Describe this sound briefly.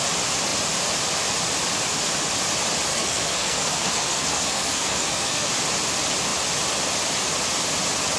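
Water rushing steadily over a stream's small waterfall cascades and rock ledges.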